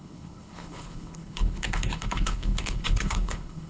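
Computer keyboard typing: a quick run of about a dozen keystrokes starting about one and a half seconds in and lasting about two seconds.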